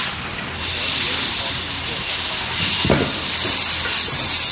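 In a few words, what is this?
hiss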